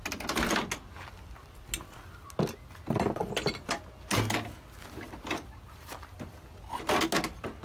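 Plastic front grille of a Chevrolet pickup being worked loose and pulled off, its retaining clips popping and the grille knocking against the body: a handful of separate sharp clicks and knocks, the loudest a little past the middle.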